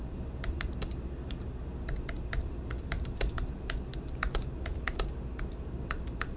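Typing on a computer keyboard: quick, irregular key clicks starting about half a second in.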